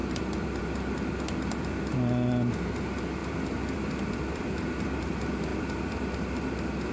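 Vevor diesel air heater running: a steady hum from its fan and burner, with the faint click of the fuel pump every second or so.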